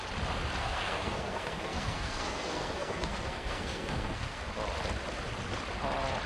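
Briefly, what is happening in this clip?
Wind buffeting the microphone in gusts, over sea waves washing and splashing against the rocks of a breakwater.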